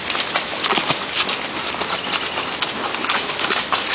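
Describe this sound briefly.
A horse's hooves clopping at a walk along a muddy, puddled trail, in an uneven run of short knocks.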